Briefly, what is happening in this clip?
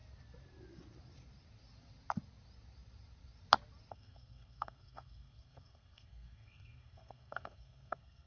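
Scattered sharp knocks and taps, about six in all and irregularly spaced, over a steady low hum and faint, quick high chirping.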